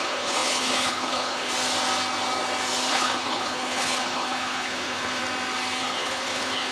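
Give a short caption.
Hoover Turbomaster Total System vacuum cleaner running steadily with its dusting brush tool in use, a constant motor hum under a rush of suction air.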